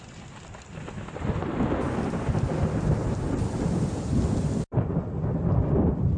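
Thunderstorm: thunder rumbling over heavy rain, swelling over the first two seconds. It breaks off abruptly about five seconds in and resumes with louder low rumbles.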